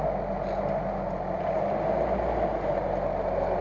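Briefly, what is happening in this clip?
Lada Niva's engine running under load as the 4x4 works through deep mud, its pitch rising and falling.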